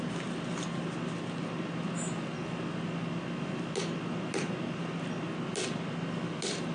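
Plastic wiffle ball being tapped up on a paddle: four sharp, unevenly spaced taps in the second half, over a steady low hum.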